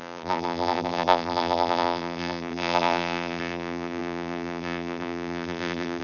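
A person snoring, with rough breaths in the first few seconds over a steady faint hum.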